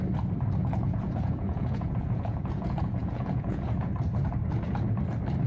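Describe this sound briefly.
A pair of horses' hooves clip-clopping on cobblestones at a walk, over the steady low rumble of the cart's wheels rolling on the cobbles.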